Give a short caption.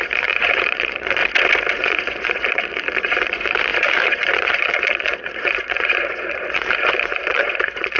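Mountain bike rolling fast down a dirt and gravel forest trail, heard from the rider's camera: a steady rush of tyre and wind noise with frequent small clicks and rattling knocks as the bike goes over the rough surface.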